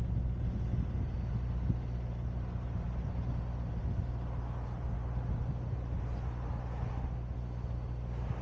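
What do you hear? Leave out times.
Motor vehicle engine running at a steady low hum.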